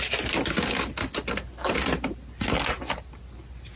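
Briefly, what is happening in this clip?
Paper instruction sheet being picked up and unfolded.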